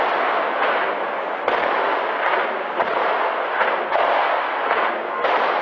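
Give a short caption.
Sustained heavy gunfire: dense crackling volleys of shots with echoes, surging suddenly several times and tailing off between surges.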